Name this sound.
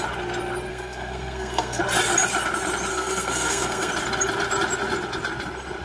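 bulldozer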